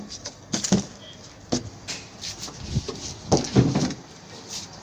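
Scattered knocks and light clatters of a composite panel and tools being handled, loudest a little after the middle.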